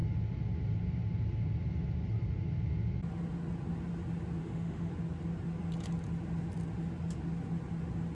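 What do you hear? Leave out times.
Jet airliner noise inside the cabin.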